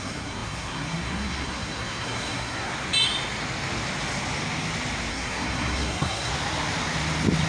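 Road traffic and wind noise on the open upper deck of a moving double-decker bus, over the bus engine's low steady hum. A brief horn toot sounds about three seconds in.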